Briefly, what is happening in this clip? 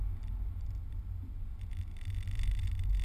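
Toyota Corolla's four-cylinder engine and road noise heard inside the cabin during an autocross run: a heavy, steady low rumble, with a few brief higher hissing spells.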